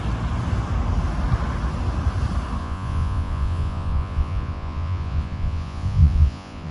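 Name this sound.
wind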